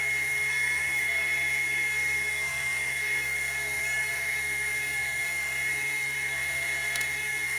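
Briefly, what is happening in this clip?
Industrial sewing machine running steadily with a high whine while stitching a turned hem in tulle and satin fabric.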